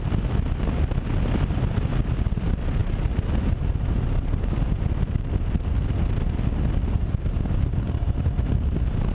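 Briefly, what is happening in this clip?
Honda CB500X motorcycle's parallel-twin engine idling.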